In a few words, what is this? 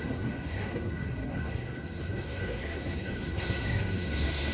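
freight train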